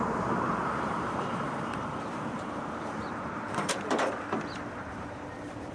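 Steady outdoor background noise that eases off slowly, with a few sharp knocks close together about four seconds in.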